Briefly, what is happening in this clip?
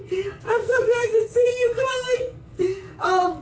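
A woman crying and wailing, a string of high, wavering "ah" cries broken by short gaps.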